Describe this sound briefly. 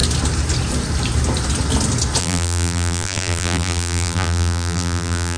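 Tap water running steadily into a stainless steel sink while plastic dental impression trays are rinsed under it to wash off the Cavicide disinfectant, with a few short clacks as the trays knock against the sink and counter.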